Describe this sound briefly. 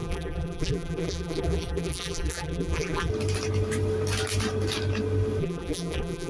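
Tissue paper and plastic wrapping rustling and crinkling as they are handled and pulled apart, in scattered crackles. A steady electrical hum runs underneath.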